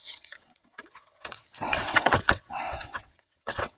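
A toy RC car and its packaging being handled: a cluster of short clicks and knocks about two seconds in, a brief rustle, and a couple more clicks near the end.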